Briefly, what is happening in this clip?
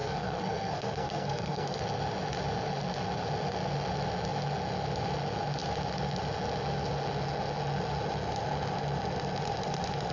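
Dual-shield flux-cored welding arc on ESAB 7100 wire under C25 gas, burning without a break as a vertical bead is laid. It makes a steady crackle peppered with fine pops, with no pauses in the arc.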